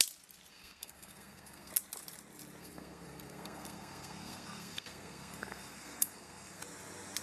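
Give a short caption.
Knife cutting a bottle gourd into chunks by hand, giving a few sharp clicks.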